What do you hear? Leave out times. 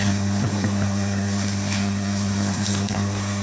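A steady low electrical hum.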